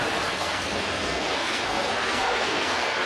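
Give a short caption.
Panavia Tornado's twin Rolls-Royce RB199 afterburning turbofans running with thrust reversers deployed during the landing rollout: a loud, steady jet roar.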